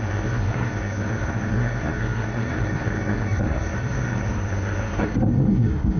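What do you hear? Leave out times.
Air-conditioner outdoor unit running: a steady hum of the compressor and condenser fan with a steady high tone over it, the unit cooling with its refrigerant line already cold.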